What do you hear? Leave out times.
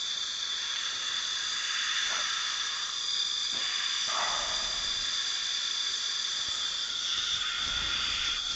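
Steady high-pitched hiss with a thin constant whine, as of dental suction running, with a few faint ticks scattered through it.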